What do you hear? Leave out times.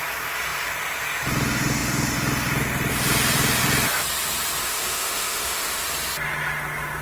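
Airbrush hissing as it sprays thin paint, over the low pulsing hum of an airbrush compressor.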